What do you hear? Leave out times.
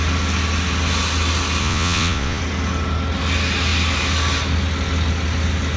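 Heavy diesel engine of a crawler crane running steadily with a deep drone as it hoists a tall steel rack frame upright.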